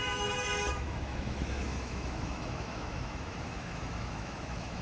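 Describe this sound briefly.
Street traffic: engines running and vehicles passing close, a minibus among them, with car horns tooting.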